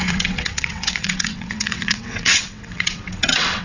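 Thin plastic snack bag crinkling and rustling in the hands in irregular bursts, loudest twice in the second half, over a low steady hum.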